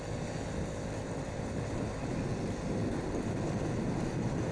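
Automatic motor scooter's engine running while riding, a steady low rumble with a faint whine, gradually getting louder.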